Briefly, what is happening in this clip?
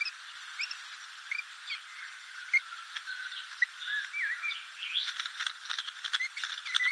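Common blackbird nestlings begging at the nest.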